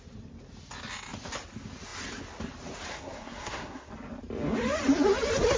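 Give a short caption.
Nylon puffy jacket and quilted shelter fabric rustling as a person moves about inside a small ice-fishing shelter.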